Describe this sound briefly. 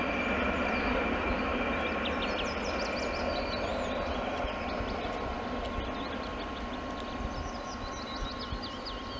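Passenger train on a high-speed line receding after a run-past: its rush and a steady high whine slowly fade away. Birds chirp over the dying train noise.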